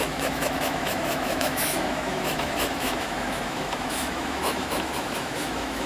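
Pencil scratching on drawing paper in short, quick shading strokes, several a second, with one longer stroke about one and a half seconds in.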